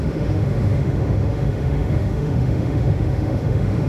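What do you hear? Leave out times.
Steady low rumble of ship engines, with a faint steady whine above it.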